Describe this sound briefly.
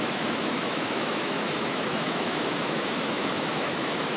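Steady rushing hiss of a waterfall cascading over granite boulders, even throughout.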